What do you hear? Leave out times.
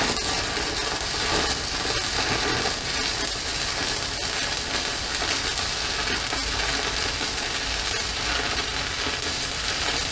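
Electric arc welding on steel: the arc runs with a steady crackling sizzle.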